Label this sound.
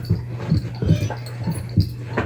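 dog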